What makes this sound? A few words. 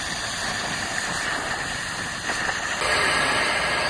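backup alarm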